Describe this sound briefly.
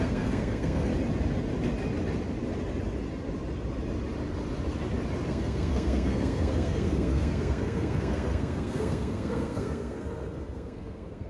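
Union Pacific freight train's cars rolling past close by.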